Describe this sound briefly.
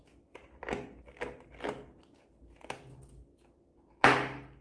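A few short clicks and crackles of handling.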